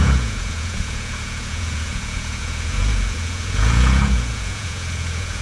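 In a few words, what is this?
jeep engine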